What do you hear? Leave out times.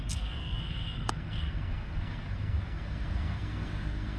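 Outdoor background.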